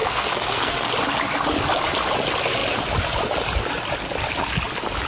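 Shallow creek running over rocks in small rapids, a steady trickling rush that grows a little fainter toward the end.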